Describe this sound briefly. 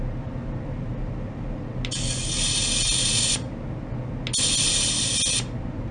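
Spray can hissing in separate bursts.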